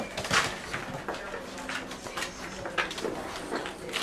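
Scattered light clicks and rustles of Boxer puppies scrabbling about on the floor.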